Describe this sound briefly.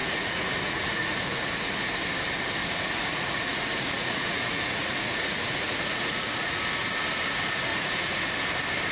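350-ton double-head horizontal hydraulic wheelset press running: a steady machine drone with a constant high whine.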